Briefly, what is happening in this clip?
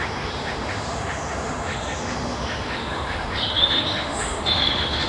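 Mallards on the water.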